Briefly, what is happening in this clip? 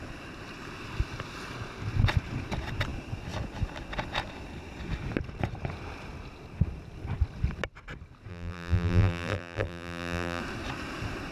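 Shallow surf washing and splashing at the water's edge, with scattered sharp knocks and low thumps.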